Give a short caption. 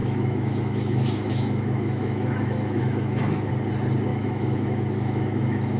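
A steady low mechanical hum.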